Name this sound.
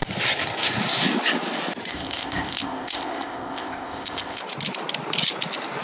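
tent pole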